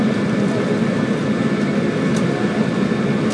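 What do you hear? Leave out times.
Steady running noise of a JR 185-series electric train heard from inside the carriage: a continuous low rumble of wheels and running gear.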